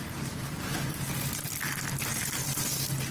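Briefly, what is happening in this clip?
Thin, dry slices of soap crushed and crumbled by hand into small flakes: crisp crackling crunches that come and go in bursts.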